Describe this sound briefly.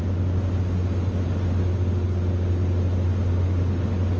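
Light aircraft's piston engine and propeller droning steadily in level flight, heard inside the cockpit as a loud, unchanging low hum.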